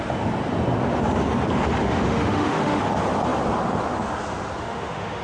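Wind gusting on the microphone: a rushing rumble that swells about a second in, peaks near two seconds and fades away again.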